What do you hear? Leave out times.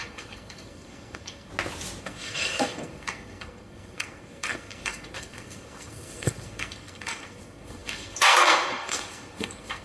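Metal clinks and scrapes of a Suzuki TL1000R front fork leg being taken apart over a drain pan of oily solvent, with some liquid splashing in the pan.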